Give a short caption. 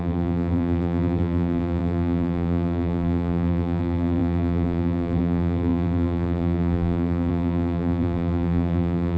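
Steady cabin noise inside a Boeing 767-300 airliner on its descent toward the runway.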